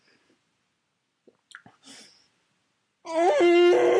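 A man chewing a sour gummy worm, with faint wet mouth sounds and a couple of small clicks. About three seconds in he lets out a loud, long vocal cry at a steady pitch, a reaction to the sour candy.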